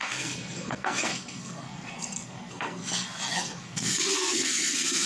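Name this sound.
knife chopping, water tap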